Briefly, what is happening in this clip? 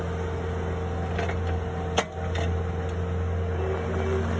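Caterpillar skid steer loader's diesel engine running steadily as the machine drives and turns.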